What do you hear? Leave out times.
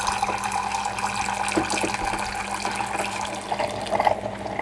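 Keurig coffee maker brewing a vinegar descaling cycle with no K-cup.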